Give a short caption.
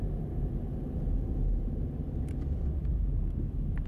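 Steady low rumble of a car driving, heard inside the cabin: engine and tyre noise on the road.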